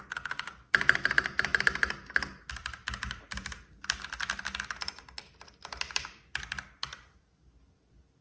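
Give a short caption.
Typing on a Keychron V1 75% mechanical keyboard with a plastic (ABS) case: fast runs of keystroke clacks with a few brief pauses, a keyboard sound test.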